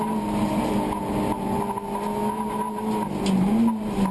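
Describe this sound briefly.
Competition car's engine heard from inside the cabin, held at high revs under hard driving.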